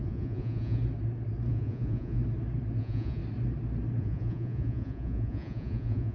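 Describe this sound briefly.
Cat purring close up: a steady low rumble.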